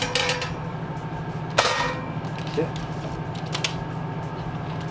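Metal baking sheet clattering as it is set down on a wire rack, with a loud clank about two seconds in and a few small taps and clicks afterwards, over a steady low hum.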